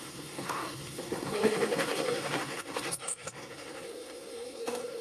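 Hand saw cutting through a pine block, its teeth rasping in back-and-forth strokes. A steady faint whine holds in the background through the second half.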